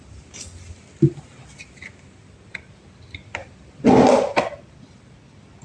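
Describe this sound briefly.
Scattered light clicks and taps of kitchen handling at a pressure cooker pan holding clam meat and chopped vegetables.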